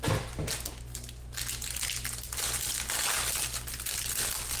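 Foil wrapper of a Panini Threads trading-card pack crinkling and tearing as it is opened and the cards are pulled out, in irregular bursts that are loudest around three seconds in.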